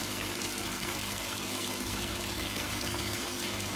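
Steady trickle and pour of water running into a koi pond, an even rushing with a faint steady hum underneath.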